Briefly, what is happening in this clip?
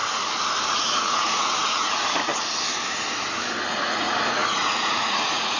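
Vacuum cleaner running steadily with a dusting-brush nozzle sucking dust and hair off the parts of a vacuum motor's fan assembly. The rushing airflow shifts in tone now and then as the nozzle moves over the parts.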